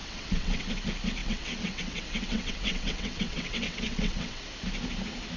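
Ink pen scratching across paper in a run of quick, short hatching strokes, about six or seven a second, easing off near the end.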